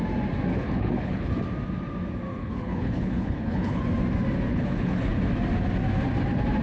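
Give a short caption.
Tram riding along its rails with a steady low rumble. Over it runs an electric motor whine that glides down and back up in pitch several times.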